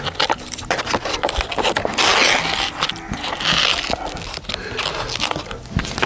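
Close-up eating sounds from a cup of yukgaejang instant noodles: chewing and slurping, with many small mouth clicks and a longer, louder slurp a little over one and a half seconds in.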